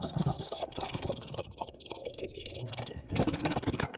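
A 3/4-inch ratcheting wrench clicking in quick, repeated strokes as it turns a shock absorber's mounting nut.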